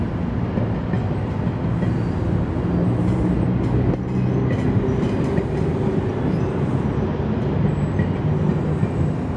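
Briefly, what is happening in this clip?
GO Transit diesel commuter train passing close by. A steady engine drone comes first.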